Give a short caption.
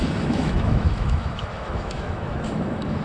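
Gusty wind rumbling on the microphone.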